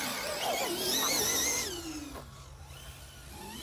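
Brushless electric motors of two RC cars, an Arrma Limitless and an Arrma Kraton 8S, whining at full throttle, the pitch wavering and then falling away as they pull off. The sound fades about halfway through, and a motor whine starts to rise again near the end.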